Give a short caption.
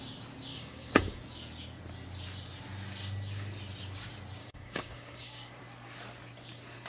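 Small birds chirping in a rapid series of short, downward-sliding notes.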